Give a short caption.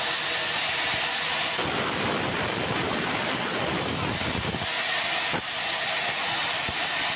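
Sawmill band saw resawing red meranti boards, running loud and continuously.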